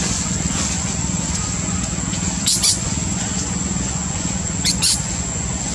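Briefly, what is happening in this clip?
Forest ambience: a steady high-pitched insect drone.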